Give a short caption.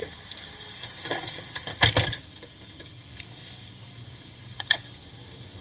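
Car engine running as a low hum inside the cabin, with irregular sharp clicks and knocks.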